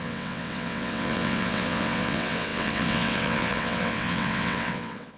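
Electric jitterbug sander bolted to a sifting bucket, running loud and steady with a humming buzz and the hiss and rattle of blasting sand shaking on the wire screen. About five seconds in it stops and quickly runs down to silence.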